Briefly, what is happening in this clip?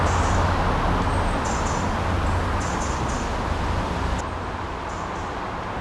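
Road traffic noise from passing cars.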